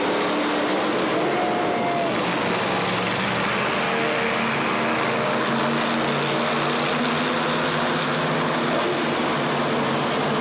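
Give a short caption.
Monster truck engines, supercharged V8s, running and revving loudly as the trucks drive the arena course, the engine note rising and falling over a constant roar.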